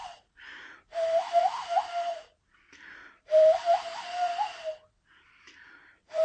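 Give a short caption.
Cupped-hands whistle imitating an owl's hoot, blown across the slit between two fingers: five breaths, each a hollow tone that warbles rapidly upward in pitch.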